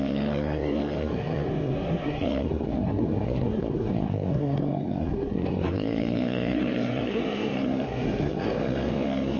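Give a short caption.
Honda CRF450 dirt bike's single-cylinder four-stroke engine running hard, its pitch climbing and falling as the rider accelerates and shifts, heard close with wind on a helmet microphone.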